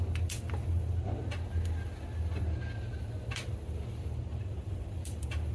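Steady low hum with a few sharp clicks scattered through it.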